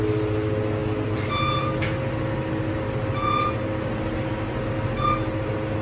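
KONE machine-room-less traction elevator car travelling down, with a steady low hum of the ride and cab ventilation. Over it come four short high beeps about two seconds apart, the car's floor-passing tone as it descends past each floor.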